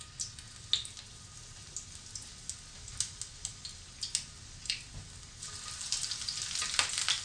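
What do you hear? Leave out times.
Frozen chicken taquitos frying in oil at about 375° in an electric skillet, with scattered sharp pops and crackles.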